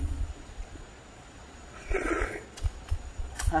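A person eating grilled apple snails: a short slurp about two seconds in, as the snail's juice is sucked from the shell, between a brief murmur at the start and a sharp click near the end.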